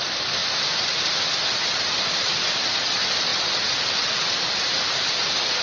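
Heavy typhoon rain pouring onto rooftops and a street: an even, steady hiss with no break.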